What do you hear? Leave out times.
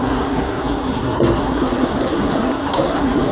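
Folded paper triangle units of a 3D origami model rustling and clicking softly as they are pushed into place by hand.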